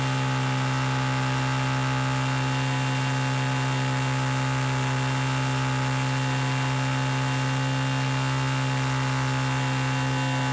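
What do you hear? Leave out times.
Flyzone Tidewater RC seaplane's electric motor and propeller running at steady taxiing throttle, picked up loud by the onboard camera's microphone. It is one unchanging drone at a fixed pitch.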